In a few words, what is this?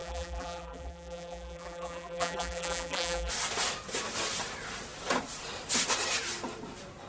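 fart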